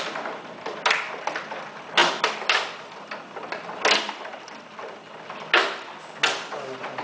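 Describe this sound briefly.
Hailstorm.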